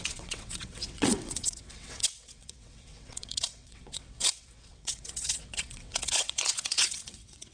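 Foil wrapper crinkling and tearing in scattered sharp crackles as it is peeled off a plastic surprise egg, with a louder crackle near the end.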